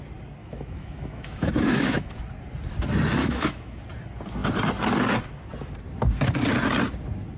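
Snow shovel blade scraping along the driveway and scooping snow, four strokes about a second and a half apart.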